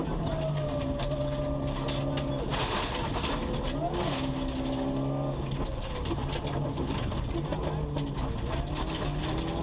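Rally car engine heard from inside the cabin, driven hard along a gravel forest road, with gravel noise and stone clatter under the car throughout. The engine note dips and rises quickly about three and a half seconds in, and climbs steadily in the last few seconds as the car accelerates.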